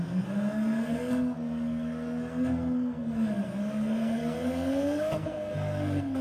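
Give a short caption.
Demolition derby mini truck's engine revving hard, rising and falling over and over as the locked-together trucks push against each other.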